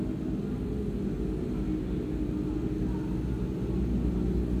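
Kawasaki ZX-25R's 250 cc inline-four engine running steadily under way, over a low rumble, and getting a little louder about four seconds in.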